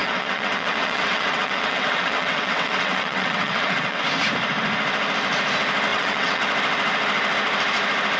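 Air-conditioner outdoor units running: a steady, loud machine hum with fan noise.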